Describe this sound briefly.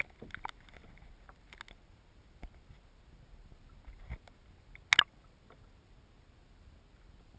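Small waves lapping against a kayak hull over a low, steady background.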